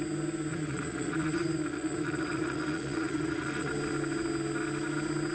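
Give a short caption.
Motors and propellers of a radio-controlled model aircraft, heard from the camera it carries.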